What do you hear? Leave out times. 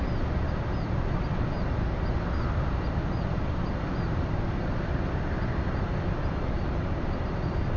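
Steady low rumble of a large ship and its electric towing locomotives moving through a canal lock, with a few faint steady high-pitched tones.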